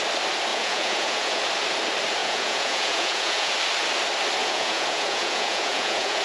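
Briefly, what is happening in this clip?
Waterfall pouring steadily into a shallow rock plunge pool, the falling water splashing over a person standing under it: a constant, even rush of water.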